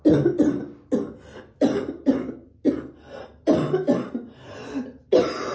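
A woman's coughing fit: a run of about eight harsh coughs in a row, one or two a second. She is still recovering from an illness.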